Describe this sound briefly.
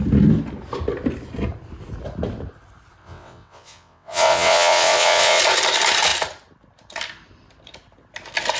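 Loose Lego bricks rattling and clattering inside the clear plastic dust container of a bagless Bosch BGS21X320 vacuum cleaner as it is handled, in several bursts.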